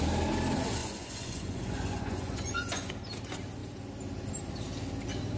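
Forklift engine running at idle, a steady low hum that is louder for about the first second, with a few sharp knocks around the middle.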